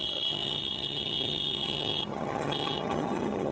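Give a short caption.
Motorcycle engines running close by and men shouting.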